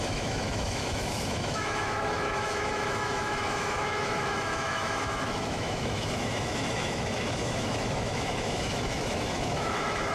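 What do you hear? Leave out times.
Diesel locomotive horn sounding several notes at once in three blasts, long, short, long, over the steady rumble and wheel clatter of a passing train.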